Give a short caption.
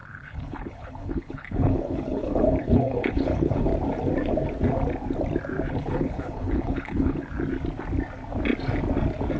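Muffled underwater rumble and sloshing picked up by a camera in a waterproof housing, with frequent faint clicks running through it.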